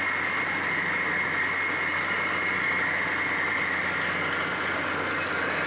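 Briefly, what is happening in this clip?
Truck-mounted borewell drilling rig drilling, running with a loud, steady noise as compressed air blows rock dust and cuttings up out of the bore.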